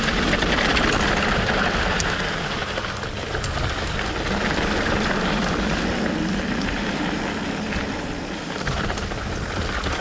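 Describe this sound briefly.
Wind buffeting the microphone and mountain-bike tyres rumbling over a dirt downhill trail, a rushing noise that swells and eases with speed, with a few sharp clicks from the bike.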